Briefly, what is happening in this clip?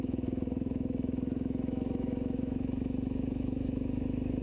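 Suzuki DR-Z400's single-cylinder four-stroke engine running at a steady cruising speed, its pitch holding constant, with low wind rumble on the microphone.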